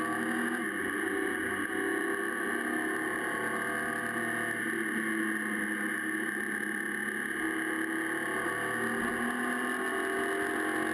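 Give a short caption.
Motorcycle engine heard from a camera mounted on the riding bike, its revs climbing and dropping again and again as the bike accelerates and slows. Steady wind noise on the microphone runs under it.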